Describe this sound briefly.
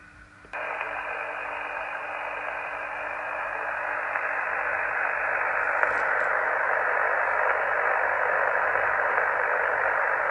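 Homebuilt SSB receiver with a UL1042 demodulator, tuned to the 14 MHz band in USB, hissing through its loudspeaker.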